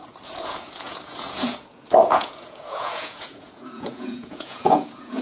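Clear plastic wrapping being torn and crinkled as it is pulled off a scrapbook paper pad, with one sharp knock about two seconds in. After it come fainter rustles and light taps as the pad is handled.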